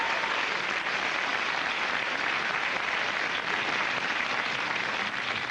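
Studio audience applauding, a dense steady clapping that eases off slightly near the end.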